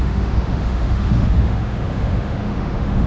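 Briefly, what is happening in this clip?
Steady low drone of a vehicle's engine, heard from on board, at an even level throughout.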